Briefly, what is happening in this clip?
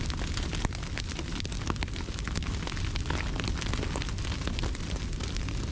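Dry smut grass burning in a pasture fire, crackling steadily with sharp pops scattered through it over a constant rushing noise.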